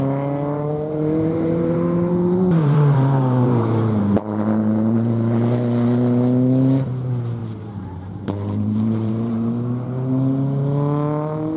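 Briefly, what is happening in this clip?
A race car's engine driven hard round a short circuit stage, its revs climbing again and again and dropping sharply at lifts and gear changes.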